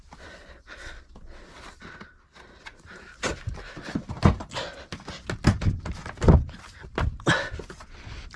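Irregular knocks and thumps, sparse at first and then louder and more frequent from about a third of the way in.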